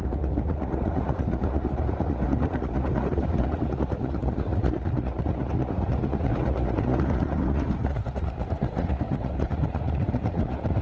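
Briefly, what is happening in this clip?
LEGO train running on plastic LEGO track, its motor and wheels making a steady, loud rattling rumble, heard close up from a camera riding on the train.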